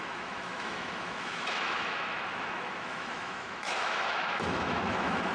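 Ice hockey play in a rink: three sudden loud hits, the last two about a second apart and the last the loudest, each ringing out and dying away slowly over steady rink noise.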